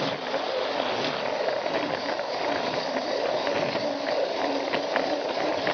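Plarail toy train running along plastic track, its small battery motor and gears whirring steadily, with scattered light clicks from the wheels.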